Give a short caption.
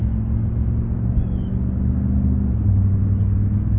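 Steady electric hum of a bass boat's trolling motor.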